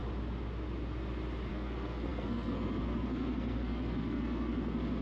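Passenger train's engine idling while it stands at the platform: a steady low hum that swells about two and a half seconds in into a louder, pulsing low note.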